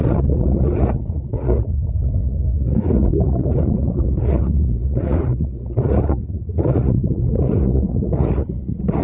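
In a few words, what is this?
hull scraper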